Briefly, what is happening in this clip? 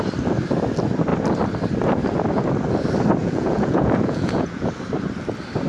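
Wind buffeting the camera's microphone as it moves along, a steady loud rushing noise.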